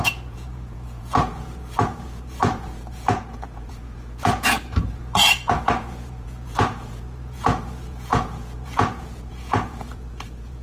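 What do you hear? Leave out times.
Chef's knife slicing button mushrooms on a plastic cutting board.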